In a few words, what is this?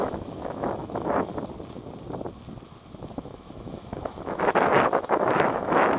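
wind noise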